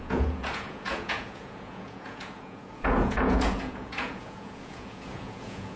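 Knocks and thumps of things being handled or moved: a sharp knock at the start, a few light clicks, then two louder thumps about three seconds in.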